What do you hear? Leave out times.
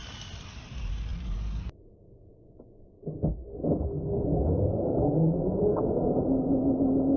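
RC drift car doing a burnout on asphalt.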